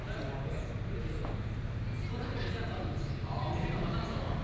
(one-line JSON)
{"title": "Zhiben Station, Taitung City - Outside the station hall", "date": "2014-09-04 17:01:00", "description": "Outside the station hall", "latitude": "22.71", "longitude": "121.06", "altitude": "27", "timezone": "Asia/Taipei"}